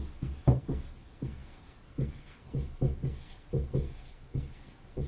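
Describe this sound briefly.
Marker pen writing on a whiteboard.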